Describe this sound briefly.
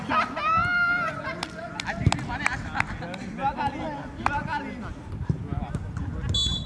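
Footballs being kicked and trapped on a grass training pitch, heard as scattered sharp thuds, under players' voices calling out.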